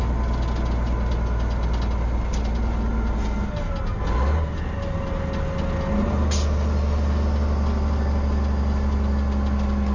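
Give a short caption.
Heavy truck's diesel engine running steadily under way, heard from inside the cab.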